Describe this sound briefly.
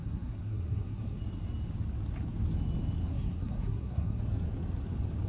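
Pickup trucks and a Jeep Grand Wagoneer driving slowly past one after another, engines running with a steady low rumble.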